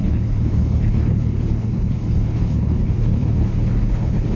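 A car driving slowly on a gravel road, heard from inside the cabin: a steady low rumble of engine and tyres, with occasional faint ticks.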